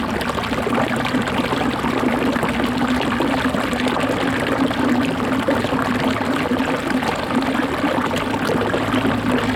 Aqueduct, Flow sound
Zoom H2n MS+XY